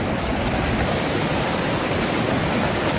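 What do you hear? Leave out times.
Small mountain river running over rocks: a steady rush of flowing water.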